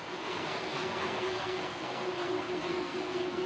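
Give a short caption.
High-speed electric train passing close at speed.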